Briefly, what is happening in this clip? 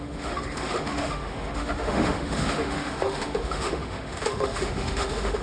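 Store shelving and merchandise rattling and clattering in an earthquake.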